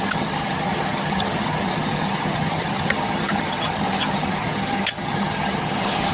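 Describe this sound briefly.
Steady low machine hum, with a dozen or so sharp clicks scattered through it, two of them much louder than the others.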